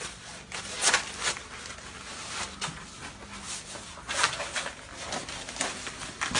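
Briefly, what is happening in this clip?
Nylon plate carrier vest rustling and scraping as it is pulled on over the head and its straps and pouches are adjusted, in irregular scratchy bursts.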